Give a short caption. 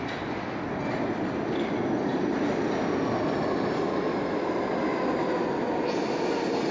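New York City Subway 6 train pulling into an underground station, its steel wheels rumbling along the rails as it slows.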